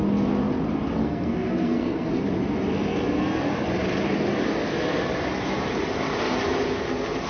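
Several short-track stock car engines running together at speed, their overlapping pitches rising and falling as they lap, fading toward the end.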